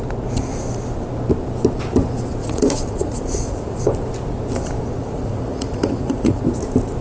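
Screwdriver turning the screws of a small engine carburetor during reassembly: scattered light clicks and taps of metal on metal, a few sharper ones in the middle.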